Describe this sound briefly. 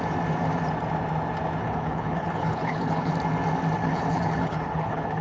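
A machine-driven twist drill cutting a clearance hole through a steel bar, with the motor and spindle running steadily.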